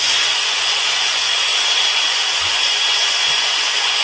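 Electric power drill running at a steady speed, a high whine over a hissing whir, starting abruptly right at the start.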